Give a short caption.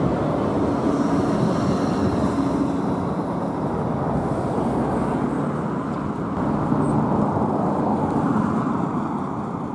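Bombardier Flexity 2 tram running along street track and passing close by.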